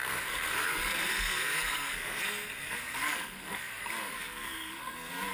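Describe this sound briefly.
Motocross bike engines held at high revs at the starting gate.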